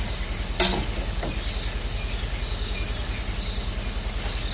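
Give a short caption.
Bush ambience at dusk.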